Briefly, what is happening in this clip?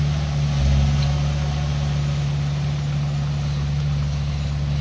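Diesel engine of heavy construction equipment running steadily, with a deep, even engine note.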